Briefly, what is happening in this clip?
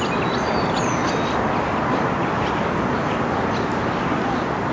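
Lakeside ambience: a steady wash of background noise.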